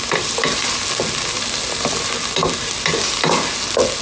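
Garlic, onion and ginger sizzling in hot oil in a nonstick pot, stirred with a wooden spoon that gives irregular scrapes and taps against the pot.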